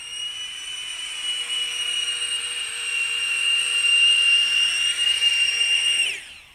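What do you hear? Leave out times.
Electric ducted fans of a thrust-vectoring drone whining steadily at a high pitch, growing louder as it comes in close.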